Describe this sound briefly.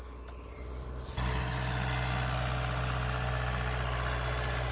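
A vehicle engine running.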